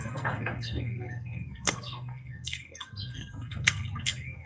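Close-up eating sounds: wet chewing and lip-smacking, with a few sharp smacks, while a mouthful of chicken and rice is eaten by hand. A low steady hum runs underneath.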